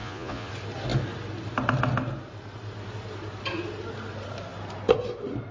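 Wooden spatula stirring and scraping chopped onions and tomatoes around a stainless steel kadai in irregular rasping strokes. About five seconds in come two sharp clinks as a glass lid is set on the pan.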